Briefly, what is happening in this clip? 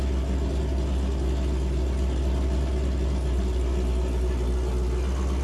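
Pontiac G8's supercharged LSA V8, built to 408 cubic inches, cold-started.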